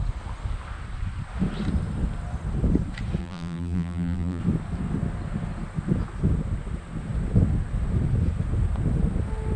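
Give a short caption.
Wind buffeting the microphone: a gusty low rumble that rises and falls throughout.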